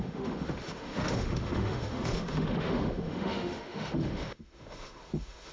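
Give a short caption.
Canoe being paddled.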